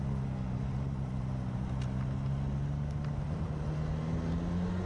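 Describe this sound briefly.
Motorcycle engine running.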